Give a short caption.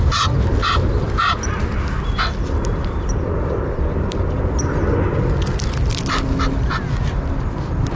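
Ducks quacking.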